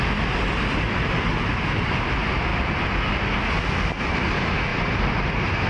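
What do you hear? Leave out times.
Busy road traffic: heavy trucks, cars and motorcycles passing close by, a dense steady rumble of engines and tyres.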